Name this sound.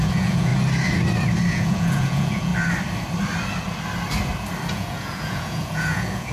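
vehicle engine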